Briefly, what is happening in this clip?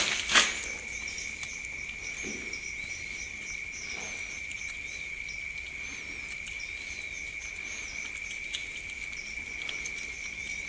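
Steady high-pitched trill of night insects, with faint scattered clicks and licking sounds from several cats eating wet cat food out of a hand-held pouch.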